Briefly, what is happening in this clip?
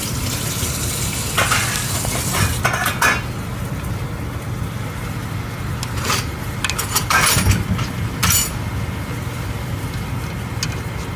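Irregular clicks, knocks and scrapes of shell and metal inside a stainless steel pot: a live Dungeness crab's legs and claws and a pair of kitchen scissors knocking against the pot.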